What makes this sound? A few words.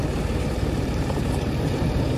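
SUV engine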